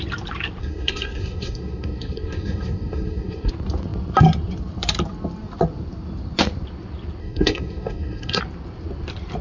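Scattered sharp clicks and knocks of kitchen utensils and dishes being handled during cooking, about seven at irregular intervals, the loudest about four seconds in, with faint scraping between them.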